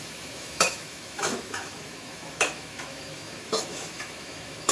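Metal spatula scraping and clinking against a steel kadai while working a thick, mashed pumpkin curry. There is a sharp clink about once a second.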